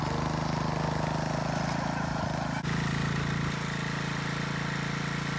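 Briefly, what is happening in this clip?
Rear-engine riding lawn mower's small engine running steadily under throttle.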